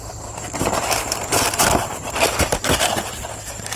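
Parchment paper crinkling and rustling as it is handled and pulled out, with sharp crackles through it, getting louder near the end.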